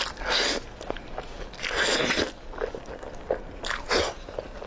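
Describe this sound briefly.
Close-miked eating of braised beef tendon: continuous chewing and mouth sounds.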